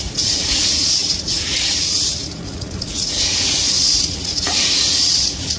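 Dry mixed pulses (black-eyed peas, kidney beans, mung and other seeds) rustling and hissing as a hand stirs them through a large aluminium pot, swelling with each sweep of the hand.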